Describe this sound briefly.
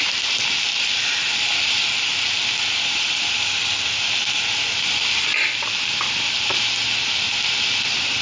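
Anchovies and ground coconut masala sizzling gently in coconut oil in a nonstick pan over a low flame: a steady, even hiss.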